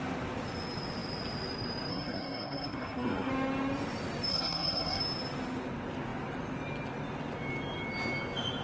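Passenger train running on the rails: a steady rumble, with short high-pitched wheel squeals coming and going.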